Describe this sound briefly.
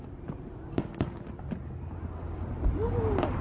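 Aerial firework shells bursting in a public display.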